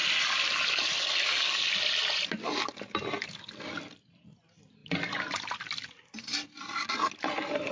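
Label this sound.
pouring water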